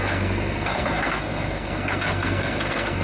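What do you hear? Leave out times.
JCB 3DX backhoe loader's diesel engine running steadily as its backhoe bucket knocks down a brick wall.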